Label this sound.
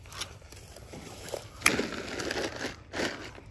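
rooster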